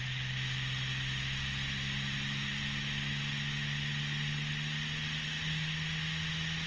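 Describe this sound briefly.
Porsche 911 Turbo S twin-turbo flat-six running under way.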